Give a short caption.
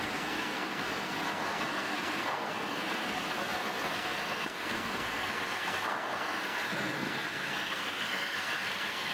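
Vacuum feeder (vacuum loader) of a packing machine running: the suction motor gives a loud, steady rushing whir.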